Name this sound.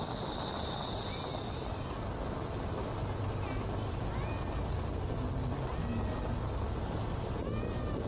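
animal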